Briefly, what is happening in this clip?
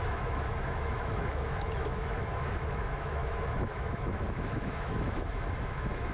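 Steady wind rush on the microphone and road noise from a road bicycle ridden at race speed in a criterium, with a faint steady hum from the tyres and drivetrain.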